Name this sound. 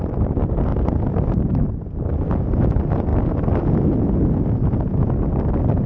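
wind noise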